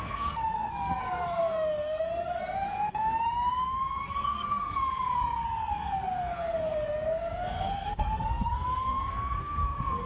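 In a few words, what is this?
siren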